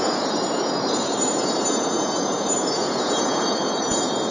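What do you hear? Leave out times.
Chimes tinkling, many high ringing tones overlapping, over a steady soft rushing noise.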